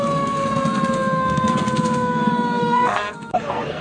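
A siren holding one steady tone that slowly sinks in pitch and cuts off about three seconds in, followed by a brief horn-like blast, over the low running of small engines.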